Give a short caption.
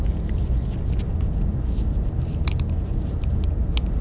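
Steady low room hum with a few faint clicks and light rustles as a stethoscope is handled and wiped clean.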